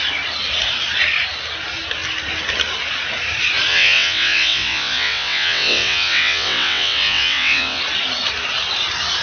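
HO-scale model train, an EF81 electric locomotive hauling Twilight Express coaches, running on KATO Unitrack: a continuous high-pitched running noise of wheels on rail and the motor, swelling and fading as it goes.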